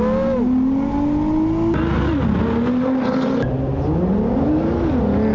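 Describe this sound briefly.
Sports car engine accelerating hard from a standing start in a drag race, pulling up through the gears: the pitch climbs, falls back at each upshift, and climbs again several times.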